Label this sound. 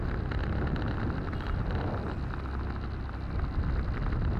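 car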